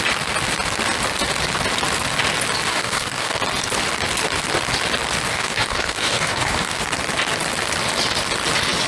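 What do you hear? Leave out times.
Steady spring rain falling: an even hiss of rain on the ground and leaves, thick with tiny ticks of individual drops.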